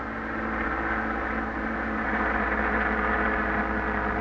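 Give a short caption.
Biplane engine droning steadily in flight, its pitch shifting a few times.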